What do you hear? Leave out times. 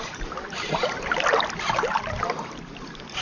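Shallow sea water lapping and splashing, with many small crackles.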